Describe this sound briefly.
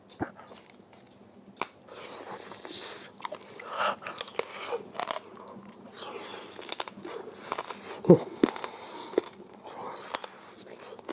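A man chewing a mouthful of crispy-skin roast pork belly close to a clip-on microphone: irregular crunches and crackles with wet mouth sounds.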